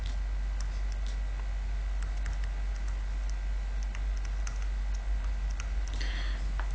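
Stylus tapping and scratching on a graphics tablet while writing by hand: scattered, irregular light clicks over a steady low hum.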